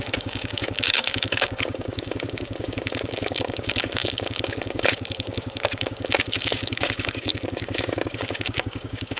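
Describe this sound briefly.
Honda TRX420 quad's single-cylinder four-stroke engine idling steadily at standstill, with irregular crackles and clicks on top.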